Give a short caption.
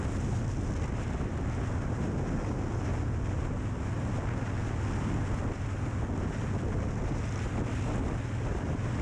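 Cruiser motorcycle engine running steadily at highway cruising speed under heavy wind noise on the microphone.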